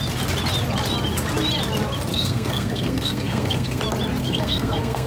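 Birds chirping: many short high calls, several a second, over a steady low hum.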